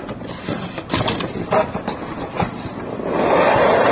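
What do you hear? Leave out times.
A toy box and its packaging being handled and opened.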